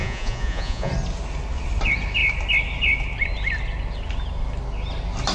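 Small songbirds chirping over and over, with a quick run of four bright, evenly spaced chirps about two seconds in. A few sharp clicks, the loudest near the end, and a steady low hum sit underneath.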